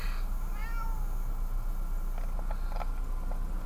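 A car's engine running, heard from inside the cabin as a steady low hum. About a second in there is a short, faint, high-pitched vocal call that rises and falls.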